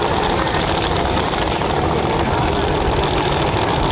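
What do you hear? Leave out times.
A no-prep drag car's engine idles loudly with a rapid, choppy firing. The car is creeping toward the starting line just after its burnout.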